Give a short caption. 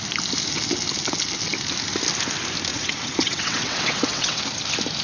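Thick ribeye steak and onions sizzling steadily in a frying pan on a wood-burning stove, with many small pops and crackles.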